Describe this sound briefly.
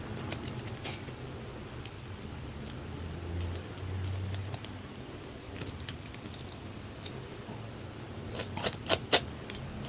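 Small metal clicks and scrapes of a pick working at the retaining pin and screw of a small cast-iron bench vise.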